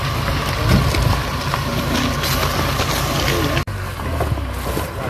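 Off-road 4x4's engine running low and steady as it climbs a steep slope, with wind on the microphone. There is a short knock about a second in, and the sound breaks off abruptly just before four seconds in before the rumble carries on.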